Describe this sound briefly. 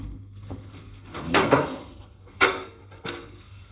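Plastic wrapping rustling and crinkling, with clunks of the trolley's trays being handled and set down, as the trays are lifted out of the carton and unwrapped; about five louder bursts come and go.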